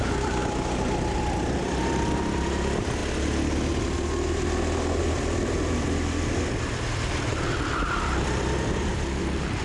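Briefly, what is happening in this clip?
Go-kart engine running at racing speed, heard from the driver's seat, its pitch rising and falling again and again as the kart speeds up along the straights and slows into the corners.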